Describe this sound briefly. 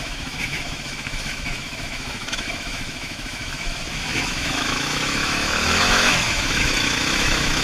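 Yamaha WR250R's single-cylinder four-stroke engine running while riding a dirt trail, the revs rising and falling with the throttle. It gets louder.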